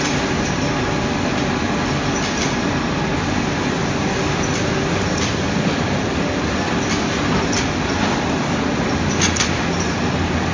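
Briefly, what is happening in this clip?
Automatic book-sewing machine running: a steady mechanical clatter with a faint hum, and sharp clicks here and there.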